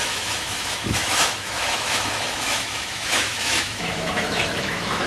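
Kitchen handling noises as boiled lemon skins are worked into a large enamel pot, then, about four seconds in, a steadier sound as the lemon-peel liquid is poured from the pot through a funnel into a plastic bottle.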